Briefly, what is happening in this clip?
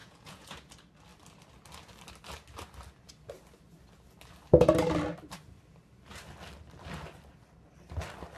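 Plastic zip-top bags crinkling and rustling as a bag of cream mix is pushed into a bag of ice cubes and handled, with the ice shifting inside.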